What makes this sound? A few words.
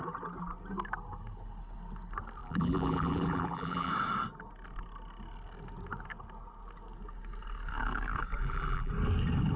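scuba regulator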